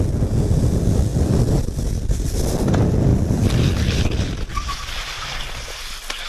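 Heavy wind buffeting on the microphone over a low road rumble from a fast run down wet asphalt, easing after about five seconds. About four seconds in comes a brief scraping hiss as the longboarder slides on his gloved hands and board across the wet pavement.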